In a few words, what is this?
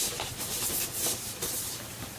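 record sleeve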